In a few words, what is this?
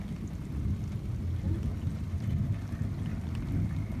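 thunderstorm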